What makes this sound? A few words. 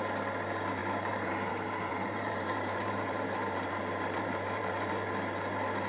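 milling machine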